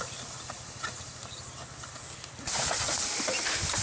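Cow-drawn wooden cart loaded with paddy moving over a dry harvested field: scattered hoof steps and knocks from the cart. The sound is faint at first and becomes louder and closer about two and a half seconds in.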